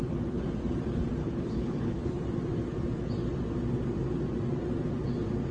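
Steady hum and blower drone of a New Jersey Transit Arrow III electric multiple-unit train standing at the platform, several tones held level over a low rumble.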